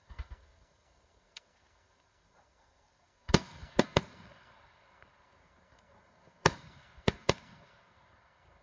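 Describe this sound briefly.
Aerial firework shells bursting in sharp bangs.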